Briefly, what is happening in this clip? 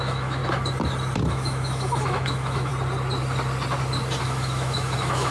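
A steady low machine hum, with a few sharp knocks as the steel moulding flask of a sand-cast mould is handled.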